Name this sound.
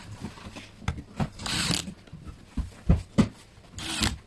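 electric screwdriver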